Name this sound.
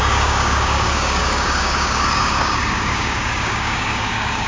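truck engine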